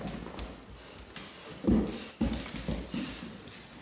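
A Cane Corso's paws and claws tapping and scrabbling on a hardwood floor as it grabs a toy, with a louder thump a little before halfway and a second one just after.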